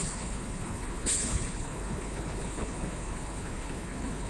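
Steady low rumble and high hiss of an idling diesel truck engine, with one light click about a second in.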